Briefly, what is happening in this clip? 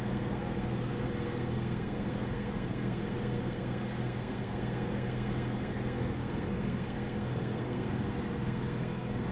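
Neoplan N 4411 Centroliner midibus's diesel engine and Voith automatic drivetrain running at a steady pitch, heard on board during a ride, with road noise beneath.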